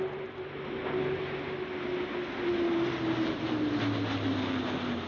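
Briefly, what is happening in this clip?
The four TP400 turboprops of an Airbus A400M Atlas drone as the aircraft flies low past. The sound builds, with the propeller tone holding steady.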